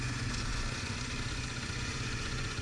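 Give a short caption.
ATV (quad bike) engine running under way on a rough trail, its pitch sweeping up and down several times as the throttle is worked, with a steady high whine over it.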